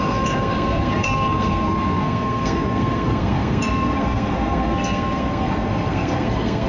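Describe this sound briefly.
Metal chimes ringing: a few bright struck notes and one steady ringing tone held on. Underneath runs a steady low rush of noise.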